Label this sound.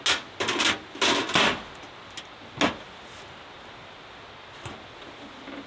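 handling noise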